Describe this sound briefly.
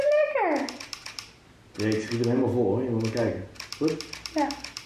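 Bursts of rapid light clicking from a spoon tapping and scraping a small feeding bowl.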